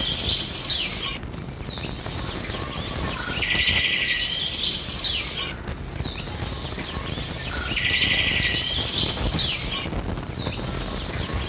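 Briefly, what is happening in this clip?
Birdsong.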